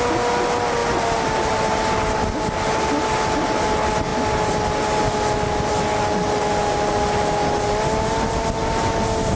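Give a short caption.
Onboard sound of the Flinch FPV flying wing's electric motor and propeller whining steadily under a heavy rush of wind over the airframe.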